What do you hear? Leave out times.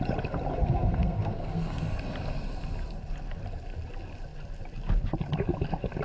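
Underwater scuba-diving sound.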